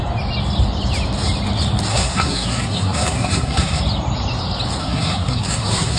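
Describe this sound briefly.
Young hens softly clucking and chirping as they forage, with scattered light rustles and scratches in dry leaf litter. A faint steady low hum runs underneath.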